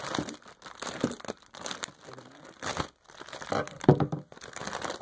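Plastic candy bag crinkling and rustling in irregular handfuls as it is handled and opened, with a sharp crackle right at the start and another about four seconds in.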